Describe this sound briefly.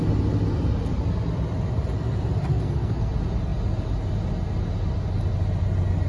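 Toyota Tacoma pickup on the move, heard from inside the cab.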